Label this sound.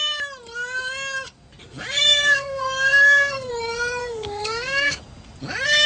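cat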